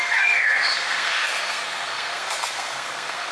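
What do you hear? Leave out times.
Birds chirping.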